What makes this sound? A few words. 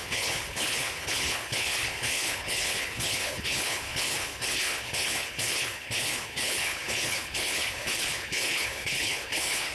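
steam locomotive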